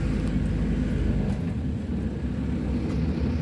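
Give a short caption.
Pick-up dump truck's engine running steadily while driving, with road noise, heard from inside the cab.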